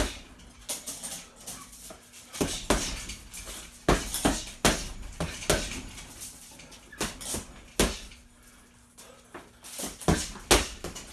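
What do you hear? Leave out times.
Gloved punches landing on a hanging heavy bag, single sharp thuds and quick combinations of two to four hits at irregular intervals.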